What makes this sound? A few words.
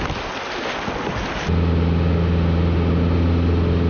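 rapids, aircraft engine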